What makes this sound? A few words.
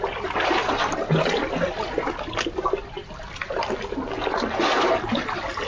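sea waves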